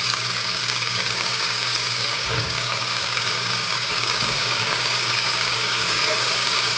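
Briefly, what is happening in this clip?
Green beans and other vegetables sizzling in a hot pot over onion, garlic and chicharron, a steady frying hiss, with a few sharp knocks from stirring and adding vegetables.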